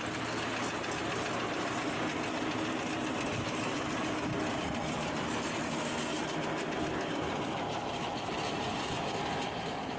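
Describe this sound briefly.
Tractor diesel engine running steadily under load as it pulls a potato digger through the soil.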